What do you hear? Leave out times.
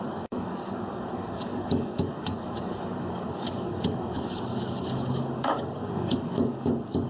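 Pestle pounding and grinding fresh mint leaves in a stone mortar: irregular knocks and clacks, sometimes several in quick succession, with the loudest strikes scattered through.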